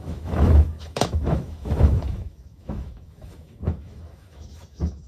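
Bed linen being handled on a mattress: fabric rustling and soft thuds as a quilted duvet and its cover are pulled off and bundled up, with one sharp click a little over half a second in.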